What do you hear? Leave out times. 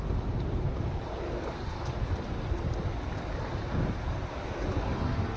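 Wind buffeting the microphone of a chest-mounted action camera on a moving bicycle, a steady low rumble.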